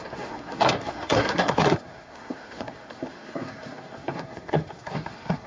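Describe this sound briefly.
A car's plastic HVAC blower motor housing being worked back up into place under the dashboard.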